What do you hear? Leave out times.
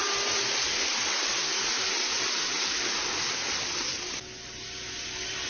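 Kato N-scale 500 Series Shinkansen model train running on its track.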